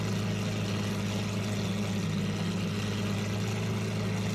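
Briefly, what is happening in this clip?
Lamborghini Aventador's V12 idling steadily at the exhaust.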